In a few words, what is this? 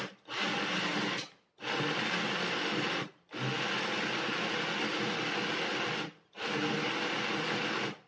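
blender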